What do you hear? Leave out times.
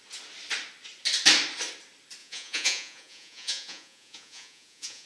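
Metal hand-tool clatter.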